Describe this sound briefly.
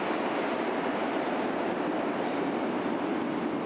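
R62 subway train running past at speed on the express track.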